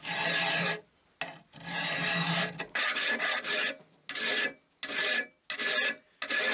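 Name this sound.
file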